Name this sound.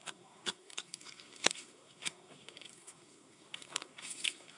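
craft knife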